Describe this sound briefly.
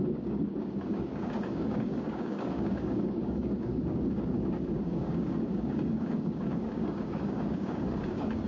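Heavy rain pouring down in a strong wind, a steady loud rushing.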